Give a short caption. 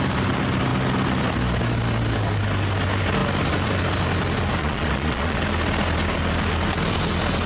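Piper Warrior II's four-cylinder Lycoming engine and propeller running steadily, heard inside the cockpit with wind noise.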